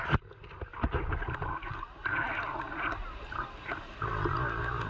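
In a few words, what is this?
water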